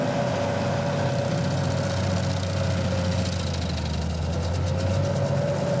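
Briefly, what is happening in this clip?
Carlton tracked stump grinder running steadily as its cutter wheel grinds into a tree stump.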